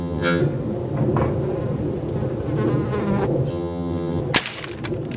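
A single sharp gunshot a little before the end, much louder than anything else, with a brief ring after it: the shot fired at the hanging dead bird.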